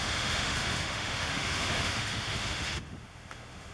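Vehicles driving through flood water covering a road: a steady rush of churning, splashing water over a low rumble, with wind on the microphone. The rushing drops off sharply about three seconds in.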